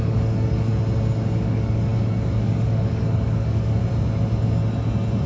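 Steady drone of a jet airliner's engines and rushing air heard inside the cabin as it climbs out after takeoff: a deep, even hum with a few faint steady tones above it.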